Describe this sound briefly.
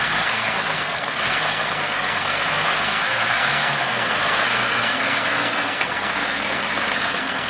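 Allis-Chalmers 2800 six-cylinder diesel engine of a 1970 Allis-Chalmers 918 backhoe idling steadily.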